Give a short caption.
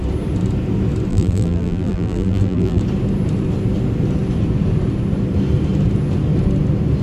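Moving subway train heard from inside the car.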